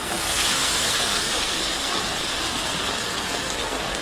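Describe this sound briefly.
Hot deep-fryer oil sizzling and crackling as a battered, skewered spiral-cut potato fries.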